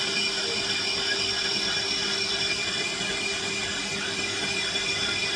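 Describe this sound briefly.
A large lathe turning a stainless steel (1.4301) pipe: a steady machining noise with a constant high-pitched whine.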